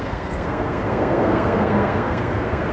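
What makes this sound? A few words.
airplane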